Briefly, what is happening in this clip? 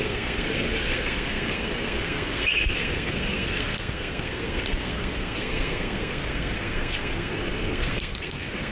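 Outdoor park ambience.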